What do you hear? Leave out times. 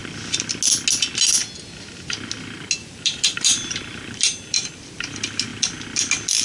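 Hand ratchet wrench clicking in short runs with pauses between them, as the flex plate's locking nuts are snugged onto the crankshaft hub.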